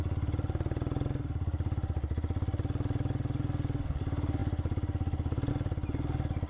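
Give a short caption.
Motorcycle engine running steadily at low revs while the bike is ridden slowly over a rough off-road dirt trail.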